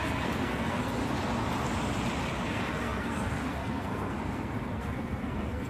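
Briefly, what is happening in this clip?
Street traffic noise.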